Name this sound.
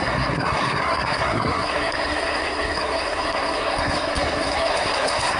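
helicopter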